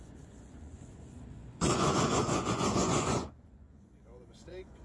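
Propane roofing torch turned up to full blast for about a second and a half, a loud roar that cuts off suddenly, used to melt the asphalt at a cap sheet seam.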